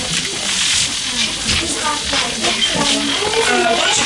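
Indistinct voices of people talking quietly, with a few faint clicks.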